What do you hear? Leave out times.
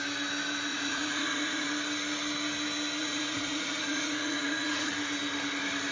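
Carpet extraction machine running steadily while enzyme solution is worked into a car's carpet: a constant motor hum with a hiss over it.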